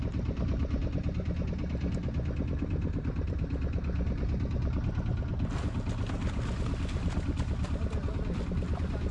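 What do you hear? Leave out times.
Fishing boat's engine running at idle with a steady low rumble.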